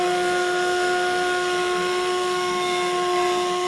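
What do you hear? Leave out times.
An electric power tool's motor runs briefly. After a short gap, a motor spins up.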